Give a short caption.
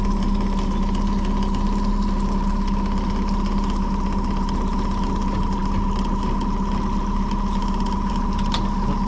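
Boat's outboard motor running steadily at slow trolling speed, a constant even hum, with water lapping and trickling at the hull.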